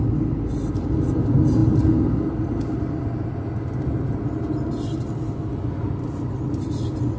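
Steady low rumble of a car being driven, engine and road noise heard from inside the cabin, swelling a little about one and a half seconds in.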